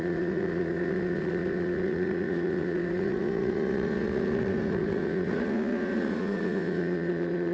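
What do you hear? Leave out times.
Sport bike engine heard onboard at speed on a track, with wind rush.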